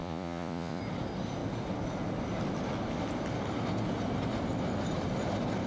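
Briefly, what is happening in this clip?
A Chicago 'L' Blue Line rapid-transit train running on elevated track.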